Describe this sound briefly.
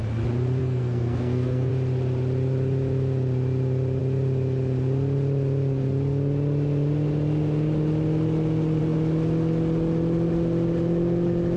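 Mercury 115 Pro XS four-stroke outboard driving a small speedboat at speed.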